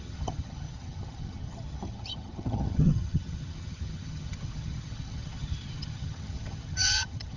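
Blue jays at a seed feeder: a loud flurry of wingbeats close by about two and a half seconds in, as a jay flies off the tray, then one short, harsh blue jay call near the end.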